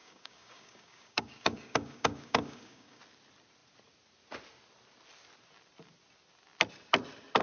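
Hammer blows on the wooden roof deck: a quick run of five strikes about a third of a second apart, a single strike a couple of seconds later, then another run of five near the end.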